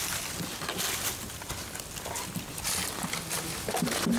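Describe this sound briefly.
Knife slicing roast meat and knocking against a wooden cutting board: scattered taps and short scrapes.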